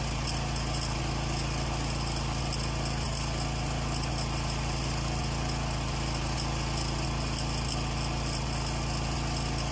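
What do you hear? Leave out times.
Pressure washer running steadily while its wand sprays a water jet onto vinyl siding.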